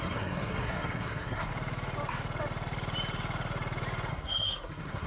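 Small motorbike engine running steadily at low speed. Two short high chirps come in the second half.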